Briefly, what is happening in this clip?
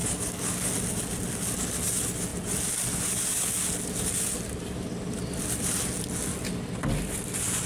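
Thin plastic bag crinkling and rustling as it is handled and light puffed snack pieces are tipped out of it onto a plastic tray.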